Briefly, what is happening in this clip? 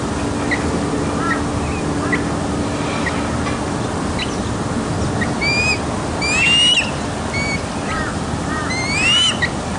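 Ospreys calling.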